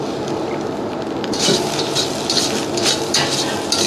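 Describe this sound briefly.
Egg fried rice sizzling in a stainless steel kadai.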